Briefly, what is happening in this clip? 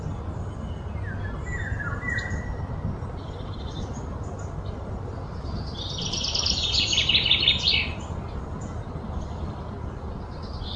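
Outdoor wildlife calls.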